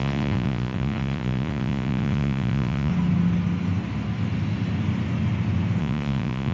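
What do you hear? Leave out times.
Road traffic noise: vehicle engines running and passing.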